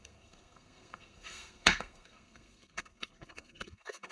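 Plastic clicks and knocks from a Groov-e soundbar's plastic casing being pried and handled with a metal pry tool. There is one sharp snap about two seconds in, then a run of lighter clicks near the end.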